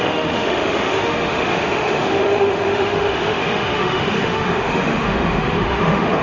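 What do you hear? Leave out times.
Washington Metro subway trains in an underground station: a steady rumble with wheel squeal and motor whine that glides up and down in pitch, as a Breda 2000 series train pulls in and stops.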